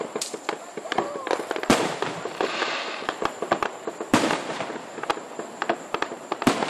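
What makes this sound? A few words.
fireworks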